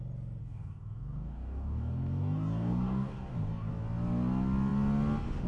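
Moto Guzzi Stelvio's 1042 cc transverse V-twin accelerating hard from a standstill in sport mode for a 0–100 km/h run. The revs climb, drop at an upshift about three seconds in, climb again, and drop at a second shift near the end.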